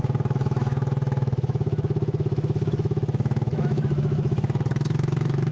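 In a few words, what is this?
motorcycle engine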